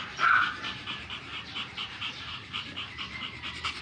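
Pomeranian panting quickly and steadily, about four or five breaths a second, while tied during mating. One short, louder sound comes about half a second in.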